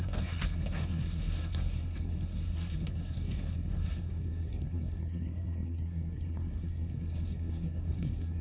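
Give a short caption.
A steady low mechanical hum runs without a break.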